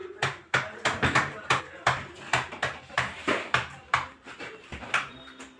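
A voice speaking quickly in short bursts, the words not made out.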